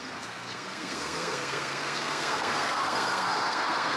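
A passing vehicle's rushing rumble, growing steadily louder and reaching its loudest near the end.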